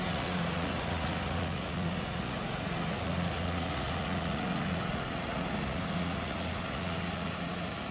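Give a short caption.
MTD riding lawn mower engine running steadily as the tractor drives across the lawn mowing.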